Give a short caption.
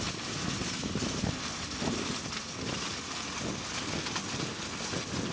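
Shopping cart with a rider in it being pushed fast, its wire basket and casters rattling and clattering continuously.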